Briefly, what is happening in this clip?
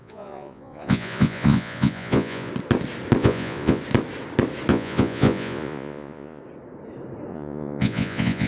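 Multi-shot fireworks cake firing.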